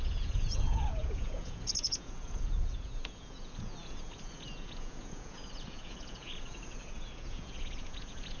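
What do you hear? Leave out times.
Grassland daytime ambience: a steady high insect buzz with many small birds chirping over it, and a few low rumbles swelling in and out.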